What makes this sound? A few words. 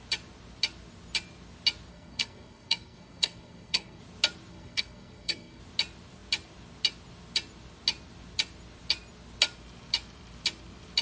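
clock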